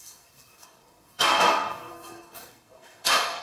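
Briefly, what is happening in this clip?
Galvanised steel roof-truss channels clanking against each other as they are handled and fitted: three metallic knocks.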